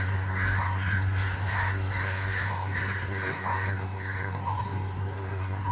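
A crow cawing over and over, about once a second, over the steady low drone of the converted Ashok Leyland rail bus's diesel engine.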